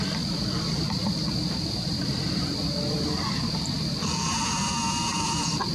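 Crickets trilling, a steady high-pitched trill. About four seconds in, a camera's zoom motor whirs for about a second and a half and stops with a click.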